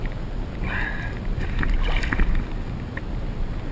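Soft water splashing and sloshing as a muskie moves in a landing net held in the water beside a boat, with a few short faint clicks.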